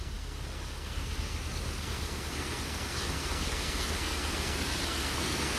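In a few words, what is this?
water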